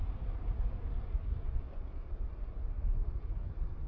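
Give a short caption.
Wind buffeting the microphone of a moving bike: a loud, uneven low rumble with a hiss of travel above it.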